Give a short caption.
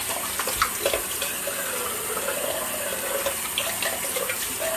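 Bathroom tap running steadily into the sink, with water splashing as the face is rinsed off after the shave.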